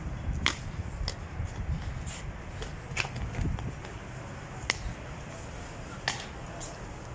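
Sharp clicks, about seven at uneven spacing, over a low steady rumble.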